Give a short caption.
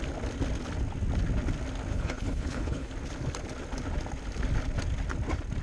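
Electric mountain bike ridden over a rough dirt and rock trail: a steady rumble of tyres and wind on the microphone, with frequent knocks and rattles from the bike over rocks.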